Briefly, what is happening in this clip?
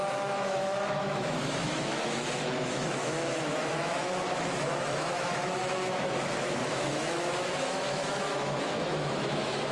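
Engines of many compact demolition-derby cars revving hard together inside an arena. Their pitches rise and fall over one another in a loud, unbroken din.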